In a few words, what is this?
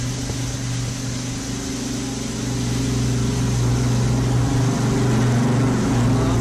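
engine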